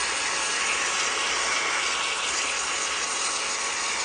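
Cordless handheld electric air duster, a high-speed blower, running steadily on its low setting: a steady hiss of air rushing from its nozzle as it blows dust out of a keyboard.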